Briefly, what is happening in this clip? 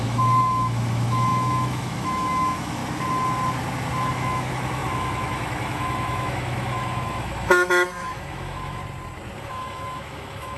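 Cat C13 diesel of a 2007 Freightliner tractor running as the truck drives and manoeuvres, its note rising and falling with the throttle.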